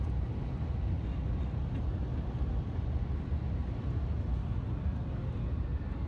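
Steady road and wind noise inside a car's cabin at highway speed: an even low rumble with no breaks.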